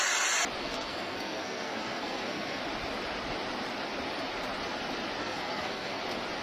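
Floodwater rushing in a steady torrent. A louder hiss at the start cuts off abruptly less than a second in.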